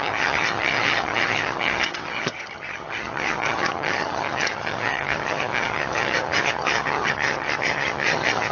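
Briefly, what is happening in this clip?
A flock of mallard-type ducks quacking continuously in a dense, overlapping chatter as they crowd in to be fed.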